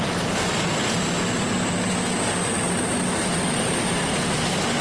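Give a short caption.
Freightliner Class 66 diesel-electric locomotive, with its two-stroke EMD V12, runs through with a deep engine rumble and a whine that rises in pitch as it comes past. A long train of container wagons follows, running steadily.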